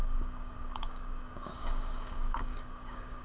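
A few separate computer mouse clicks: one about half a second in, one a little past the middle and a quick pair near the end, over a faint steady electrical hum.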